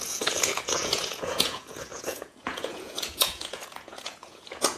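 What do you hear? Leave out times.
Two people chewing and smacking as they eat potato fufu and meat in ogbono soup by hand, with irregular wet clicks and crunches.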